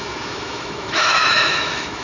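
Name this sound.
sniff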